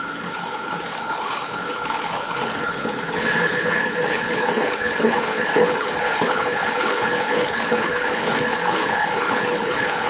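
Bosch electric hand mixer running steadily, its beaters whipping eggs and sugar in a stainless steel bowl. The motor's whine steps up in pitch and gets a little louder about three seconds in.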